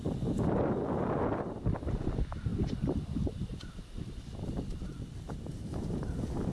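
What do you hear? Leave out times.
Wind buffeting the camera's microphone.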